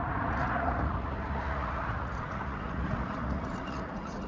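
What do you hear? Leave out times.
Steady rumble of road traffic crossing the bridge.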